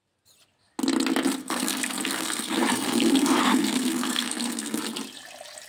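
Water from an outdoor tap starts pouring into an empty plastic bucket about a second in, a steady splashing gush. Near the end the stream is caught in a small mug instead, and the sound turns quieter and higher-pitched as the mug fills.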